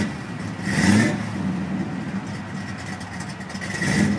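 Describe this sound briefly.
A classic car's engine idling through its exhaust and blipped several times, each rev rising and falling quickly.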